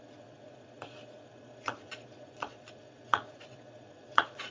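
Kitchen knife cutting through rolled-up ham slices and knocking on a wooden cutting board: about six sharp, irregular taps, the two loudest in the second half.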